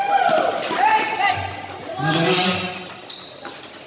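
A basketball being dribbled on a concrete court, with a couple of low ball bounces under high-pitched shouts from players and onlookers.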